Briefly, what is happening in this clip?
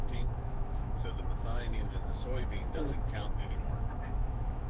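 A person talking over a steady low rumble that runs under the speech throughout.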